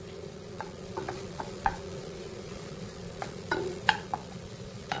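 A cooking utensil stirs egg and vegetable masala in a stainless steel frying pan, giving scattered, irregular clicks and scrapes against the metal, over a steady low hum.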